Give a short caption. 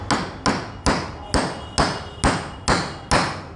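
Hammer blows on a tubular steel drift, driving the bearing into the pinion housing of a Mahindra Scorpio's power-steering rack.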